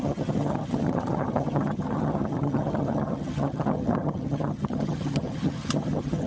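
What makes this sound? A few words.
conch shell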